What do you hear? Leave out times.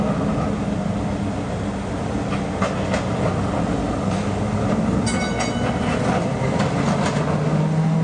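An electric streetcar approaching and passing close by: a steady rumble of wheels on rail, with a motor hum that rises as it nears.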